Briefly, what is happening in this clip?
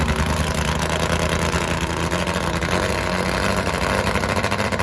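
Nitro-burning Top Fuel drag motorcycle engine fired up.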